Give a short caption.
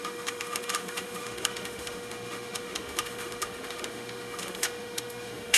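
Light metallic clicks and ticks from a 14 mm socket on a hand-spun nut driver running cylinder head bolts down into a Suzuki Samurai 1.3L engine.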